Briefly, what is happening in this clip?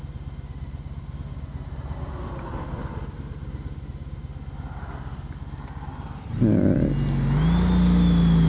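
Honda CTX1300's V4 engine running on the highway, with steady road and wind rumble.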